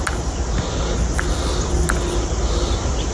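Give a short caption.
Light, sharp clicks of a plastic stylus tapping the touchscreen keypad of a NanoVNA antenna analyzer.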